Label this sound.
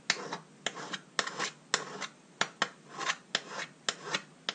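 file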